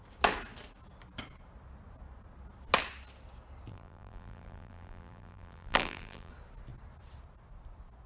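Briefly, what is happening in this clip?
Baseball bat hitting balls off a batting tee.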